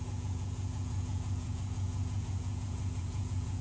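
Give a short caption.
Exhaust note of a 2008 Pontiac Grand Prix GXP's 5.3-litre LS4 V8, idling steadily through the stock exhaust's quad tips.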